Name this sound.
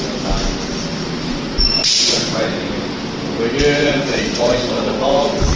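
tape measure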